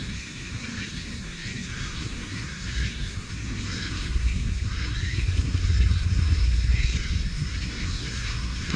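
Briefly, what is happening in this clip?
Outdoor ambience.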